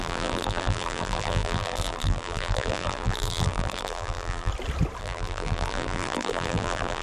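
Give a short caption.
Wind buffeting the microphone and sea water sloshing against the rocks, with a spinning reel being cranked under the load of a hooked fish.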